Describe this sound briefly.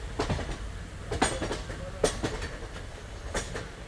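Passenger train running along the track, heard from on board the coach: a steady low rumble with irregular sharp clicks and knocks from the wheels passing over rail joints.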